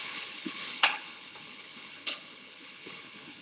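Onions and ginger-garlic paste sizzling in hot oil in a pot while a wooden spatula stirs and scrapes, with two sharp knocks of the spatula against the pot about a second and a half and nearly two and a half seconds in. The sizzle dies down toward the end.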